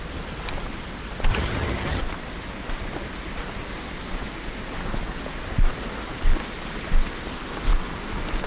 grube louise, walk thru high grass to small river
daytime walk thru high grass and dry branches to a small river
soundmap nrw: social ambiences/ listen to the people - in & outdoor nearfield recordings